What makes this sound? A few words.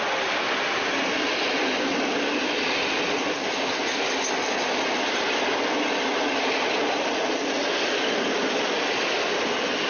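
freight train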